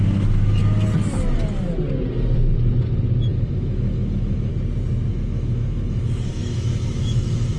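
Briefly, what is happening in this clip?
Volvo L60H wheel loader's diesel engine working under load while pushing and lifting snow, its note rising and falling several times as it works, with a few sharp clunks from the machine.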